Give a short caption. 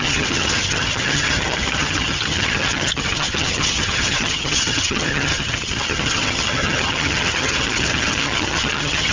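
Steady rushing noise with dense crackling through it and a gusty low rumble of wind on the microphone, without a break.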